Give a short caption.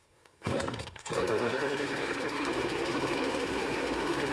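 Cold start of a Husqvarna 359 59 cc two-stroke chainsaw by pull cord: a few quick pulls.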